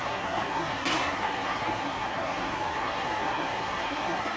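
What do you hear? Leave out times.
2005 E-One Cyclone tower ladder's diesel engine idling with a steady hum, parked at a scene.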